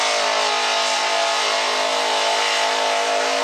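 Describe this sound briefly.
GMC Sierra pickup's gas engine running at high revs under load while pulling a sled.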